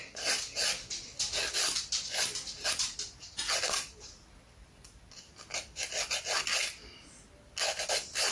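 Hand nail file rasping against the edge of a natural fingernail in short, quick strokes of about three a second, pausing for a second or two around the middle.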